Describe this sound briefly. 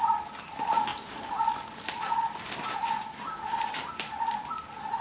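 Kittens scuffling on a plastic feed sack.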